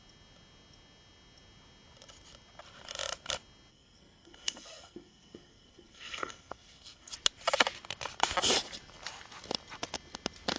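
Small terriers at play: scuffling and rustling noises with many sharp clicks and taps, starting about two seconds in and getting busier in the second half.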